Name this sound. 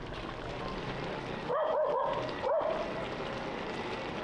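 dog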